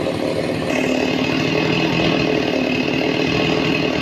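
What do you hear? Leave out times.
Sawmill saw running and cutting through a large mahogany log.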